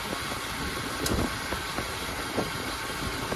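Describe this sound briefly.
Motorcycle tricycle's engine running with road noise, heard from inside its sidecar while riding.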